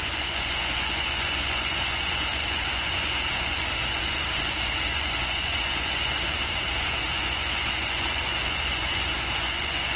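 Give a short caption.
Aircraft carrying the camera in steady flight: engine and propeller noise mixed with rushing air, unchanging throughout, with a steady high whine on top.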